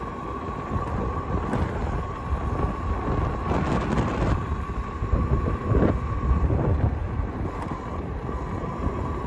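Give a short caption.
Talaria electric dirt bike riding along, its motor giving a steady high whine over wind rush and tyre noise on wet tarmac. There are a few short knocks as it rolls over bumps and paving joints.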